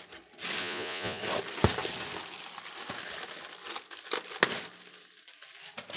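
Plastic packing cushion crinkling and rustling as it is pulled out of a PC case, the rustle thinning out toward the end. Two sharp clicks cut through it, one about one and a half seconds in and one about four and a half seconds in.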